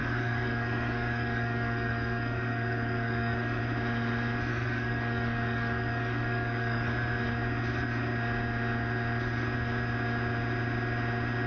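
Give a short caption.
Skywalker 1680 RC plane's electric motor and propeller running steadily in flight, heard from on board, with wind noise rumbling underneath.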